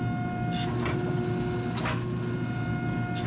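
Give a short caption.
A 100-ton hydraulic forging press running: its pump motor hums steadily while the ram repeatedly squeezes hot round bar.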